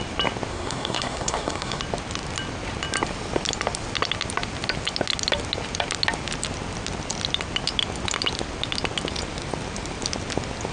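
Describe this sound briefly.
Utensils clinking and scraping against a steel bowl and a frying pan as a thick mixture is spooned out into the pan and worked with a spatula.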